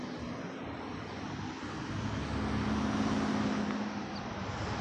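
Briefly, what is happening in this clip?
Car traffic at a busy intersection.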